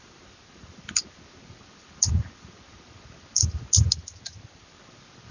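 Scattered faint clicks of typing on a computer keyboard, with a quick run of three keystrokes about three and a half seconds in, against near silence.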